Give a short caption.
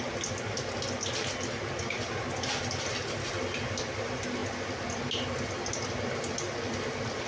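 Somas, a stuffed maida-dough pastry, deep-frying in hot oil in a small deep kadai: a faint steady sizzle with scattered pops and crackles.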